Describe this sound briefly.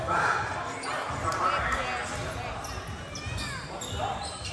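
Basketball bouncing on a hardwood gym court among indistinct voices of players and spectators, echoing in a large hall.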